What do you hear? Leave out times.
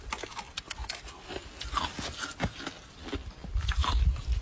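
Icicle ice crunching and cracking: a quick, irregular run of sharp crunches.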